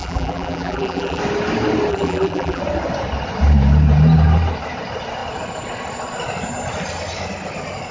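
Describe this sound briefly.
A city transit bus pulling away from the curb.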